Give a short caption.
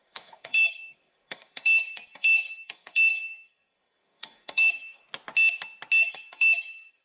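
Plug-in wireless doorbell receiver with its side button clicked again and again.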